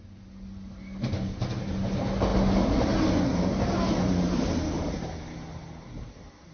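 A Northern diesel multiple unit passing through the station at speed without stopping. The rush of wheels and engine swells sharply about a second in, stays loud for a few seconds, then dies away near the end.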